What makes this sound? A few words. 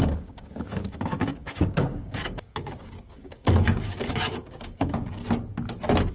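drill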